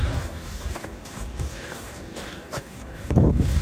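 Footsteps on a snow-covered pavement: a few soft, irregular steps. A brief low rumble comes near the end.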